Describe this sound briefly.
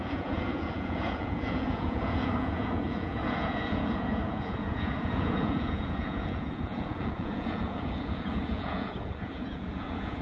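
Twin GE CF6-80C2 turbofans of a UPS Boeing 767-300ER freighter at climb power just after takeoff: a loud jet roar with a faint high whine.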